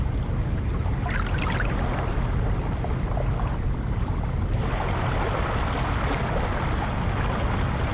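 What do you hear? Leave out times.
Small waves of a calm sea lapping and washing over a pebble shore, over a steady low rumble.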